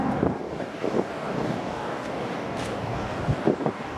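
A woman's announcement ends on its last syllable at the start, then a steady, even background rush like wind on the microphone, with a few soft thumps near the end.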